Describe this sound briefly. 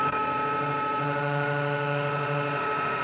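A steady, unchanging hum made of several fixed tones.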